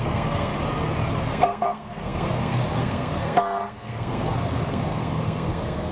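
Fire truck horn sounding two short blasts about two seconds apart, over the steady running of the truck's engine as it drives off.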